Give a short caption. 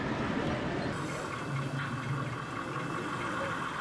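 Indistinct crowd chatter in a busy exhibition hall, mixed with the running noise of model trains on their track. The sound shifts abruptly a few times.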